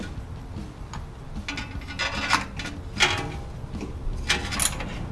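Scattered metallic clicks and scrapes from fitting the motorcycle's chrome exhaust pipe and its mounting bolts by hand, more of them near the end.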